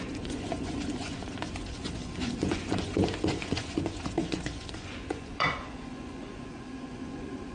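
Wooden spoon stirring wet pancake batter in a stainless steel bowl. About two and a half seconds in comes a quick run of knocks as the spoon strikes the bowl, then one louder ringing clink of the metal bowl.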